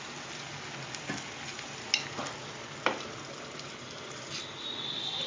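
Rice and chicken in akhni stock being stirred with a wooden spatula in a nonstick pan on the heat: a low steady sizzle with a few light knocks of the spatula against the pan. A steady high thin tone comes in near the end.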